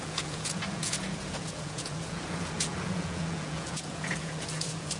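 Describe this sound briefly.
A steady low machine hum with scattered small clicks and knocks from a bar clamp and wood being handled on a bending jig.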